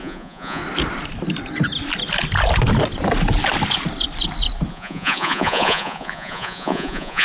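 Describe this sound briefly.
A hooked fish splashing at the water's surface.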